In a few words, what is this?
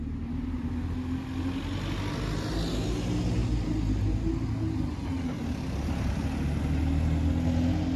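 bus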